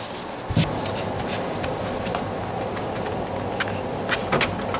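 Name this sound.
dog claws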